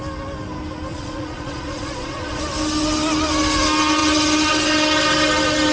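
YXZNRC F09-S RC scale helicopter, its electric motor and rotors running with a steady whine. The sound grows louder about two and a half seconds in as the helicopter lifts off into a low hover.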